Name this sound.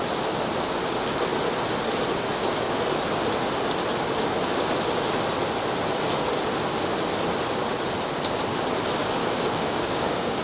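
rain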